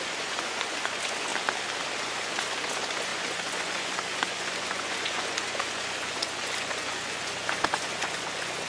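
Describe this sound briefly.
Steady rain falling on the ground, leaves and roof tiles, with a few sharper drop hits close by.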